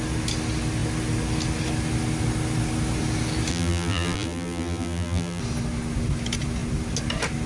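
A few short, sharp metal clicks and taps from handling a small-block Ford short block and its parts on a steel bench, the loudest about halfway through and a small cluster near the end, over a steady hum of shop machinery.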